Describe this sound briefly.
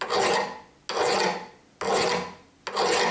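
Hand file scraping across a steel socket wrench to take off rust pitting and surface marks.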